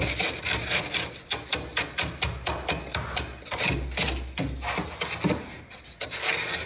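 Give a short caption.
A scraper scraping thick frost off the inside of a freezer, in runs of quick repeated strokes with short pauses between.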